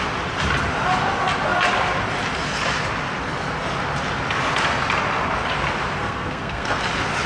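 Ice hockey play in an indoor rink: a steady hiss of skates on the ice with sharp clacks of sticks and puck, the clearest about one and a half and four and a half seconds in, over indistinct shouting voices.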